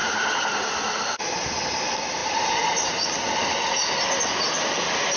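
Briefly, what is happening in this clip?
JR East Joban Line electric trains passing close on the tracks below: loud, steady rolling noise of steel wheels on rail.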